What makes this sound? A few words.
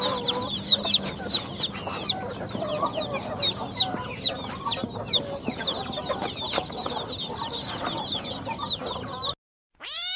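cat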